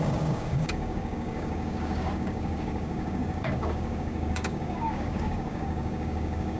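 Boat's generator running steadily under load, a low even hum, with a few short sharp clicks during it.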